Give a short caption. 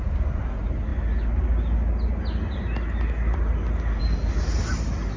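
Outdoor ambience at a railway level crossing.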